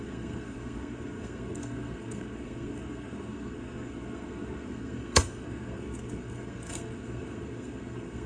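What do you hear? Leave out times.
Eggs being cracked and separated over a bowl: a few sharp taps and cracks of shell.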